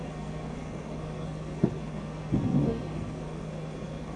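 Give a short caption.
Steady hum and rumble of a vehicle, picked up by a dash camera inside the cab.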